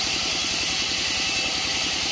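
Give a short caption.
Engine-driven vertical band sawmill running steadily as a waru plank is pushed through the blade, a continuous mechanical drone.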